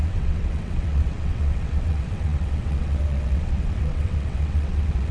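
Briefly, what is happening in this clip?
Steady low rumble and hum inside a parked Airbus A320's cockpit, with faint steady tones above it and no change.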